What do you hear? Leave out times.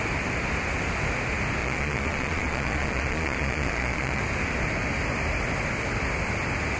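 Steady, unbroken rush of fast-flowing water.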